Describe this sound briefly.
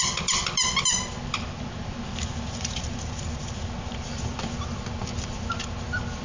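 Bullmastiff puppies about five weeks old squeaking and whimpering.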